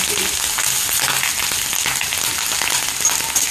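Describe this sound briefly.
Garlic, dried red chillies and spice seeds frying in hot oil in a kadai.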